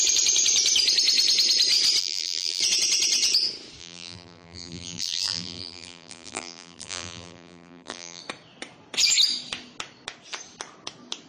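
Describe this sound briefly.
Fischer's lovebird calling.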